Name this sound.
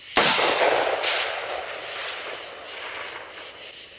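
rifle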